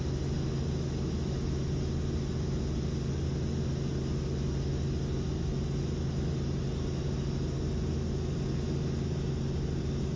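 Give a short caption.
Helicopter in steady flight heard from inside the cabin: a constant low drone of engine and rotor, unchanging in pitch and level.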